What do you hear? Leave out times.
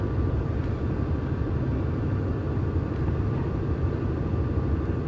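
4x4 engine working at low speed while rock crawling in four-low, its low rumble rising and falling with the throttle.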